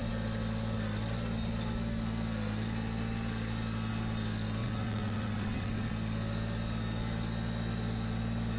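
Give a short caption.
Kubota BX1880 compact tractor's three-cylinder diesel engine running steadily as the tractor drives slowly over the forest floor, its pitch wavering a little.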